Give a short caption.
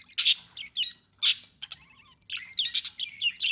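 Male budgerigar warbling and chattering at its own reflection in a mirror: a fast, busy run of chirps, clicks and short squawks.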